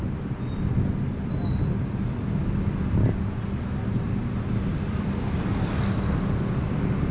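Street traffic noise: a steady low engine drone with road noise, motor scooters running close by, and a brief knock about three seconds in.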